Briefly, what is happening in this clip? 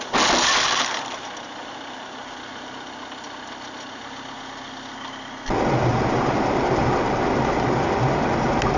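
Dashcam recordings of road traffic.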